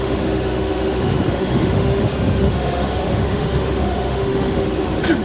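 Outrigger boat's inboard engine running steadily under way, with water rushing past the hull and outrigger float. A brief sharp click near the end.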